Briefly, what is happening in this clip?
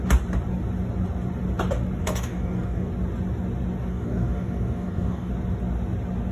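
Steady low hum and even rushing noise of running commercial kitchen equipment beside a hot griddle. A few sharp clicks or knocks break in.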